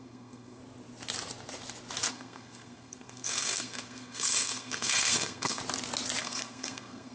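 Crinkly packaging being handled: irregular bursts of crinkling and rustling that start about a second in, the loudest around the middle, then trail off into smaller rustles.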